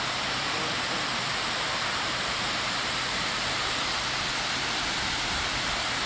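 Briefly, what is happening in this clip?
Waterfall's falling water rushing in a steady, even noise.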